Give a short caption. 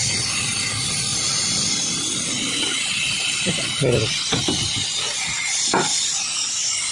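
New brake pads and their metal retaining clips being handled and seated in a Maruti Alto's front disc brake caliper bracket: scattered metal clicks and knocks.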